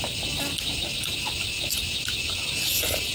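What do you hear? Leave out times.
Insects trilling in a steady high chorus.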